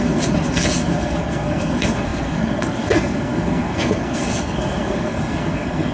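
Someone handling things in a small shed: soft rustling, and three sharp knocks about a second apart, the middle one much louder than the others.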